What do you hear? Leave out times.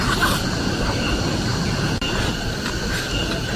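A steady insect chorus chirring throughout, with close eating sounds over it.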